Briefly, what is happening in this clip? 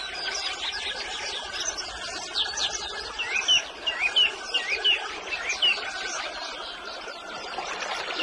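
Many small birds chirping and twittering, quick chirps in rapid overlapping series, over a steady background hiss.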